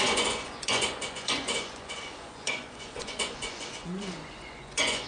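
Bratwurst sizzling on a charcoal kettle grill, a steady crackle full of small pops and ticks, with a few sharper clicks and knocks.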